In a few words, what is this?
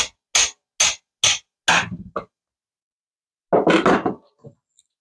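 hammer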